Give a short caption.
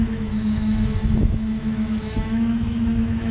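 Tricopter's electric motors and propellers running in flight, heard from the camera on board: a steady hum with a high whine above it, the pitch rising and falling a little as the throttle changes, over a low rumble.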